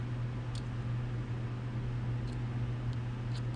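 Steady low hum of room noise with a few faint, light ticks, about four in all, as a small magnet-wire toroid and its leads are handled.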